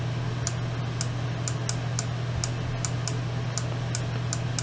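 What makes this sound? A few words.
computer mouse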